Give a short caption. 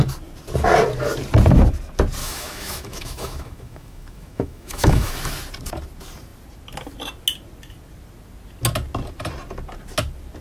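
Cardboard being handled and worked by hand: irregular scraping, rubbing and crinkling with a few sharp knocks.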